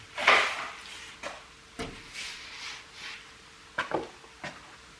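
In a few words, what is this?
board sheet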